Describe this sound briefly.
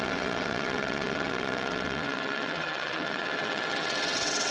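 Kompas VF45GS CNC milling machine running.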